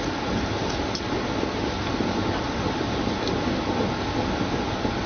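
Steady fan-like hum and hiss of room air handling, with two faint light clicks a little over half a second in.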